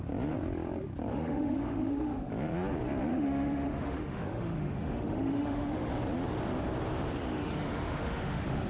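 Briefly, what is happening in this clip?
Piranha P190 pit bike's single-cylinder four-stroke engine revving hard while ridden, its pitch climbing and dropping again and again as the rider shifts and rolls on and off the throttle, with wind rushing over the helmet microphone.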